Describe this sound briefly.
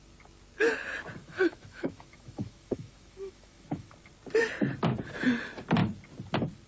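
A woman sobbing in broken cries while footsteps and knocks sound on wooden boards and a door.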